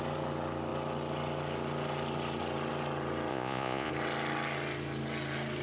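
High-performance speedboat racing past at speed, its engine giving a loud, steady drone.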